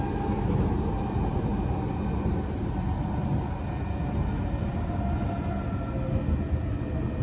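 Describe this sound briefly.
Cabin noise of a Kawasaki–Nippon Sharyo C751B metro train running between stations: a steady rumble of wheels on rail, with faint steady high tones over it.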